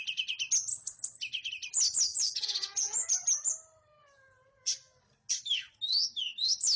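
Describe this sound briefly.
White-rumped shama (murai batu) singing continuously in full voice: a fast, varied string of loud whistled phrases, rapid repeated notes and trills.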